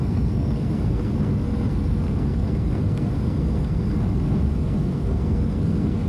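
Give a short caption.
Steady, loud, low-pitched engine and airflow noise inside the cabin of a Boeing 737-300 with CFM56 turbofans on final approach.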